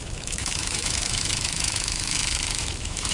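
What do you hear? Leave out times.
Battery-powered moving butterfly cat toy running, its motor and gears giving a fast, steady clicking rattle.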